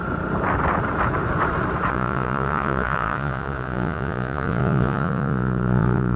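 Motorcycle engine running on the move, a steady low drone that grows markedly louder about four and a half seconds in as the bike pulls harder.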